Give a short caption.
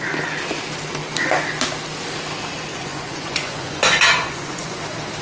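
Thick tamarind curry boiling hard in a cast-iron kadai, with a steady bubbling and spluttering.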